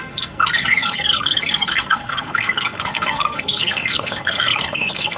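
Polystyrene foam squeaking as small foam pieces are pressed and rubbed between the fingers: a rapid, uneven run of short, high squeaks.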